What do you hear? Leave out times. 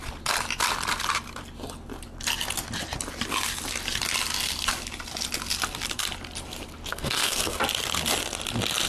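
Several people eating giant panipuri (fuchka).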